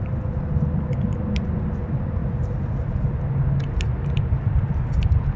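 Squirrels foraging in dry leaves and spilled seed close to the microphone: scattered small sharp clicks and crackles, in clusters, over a steady low rumble.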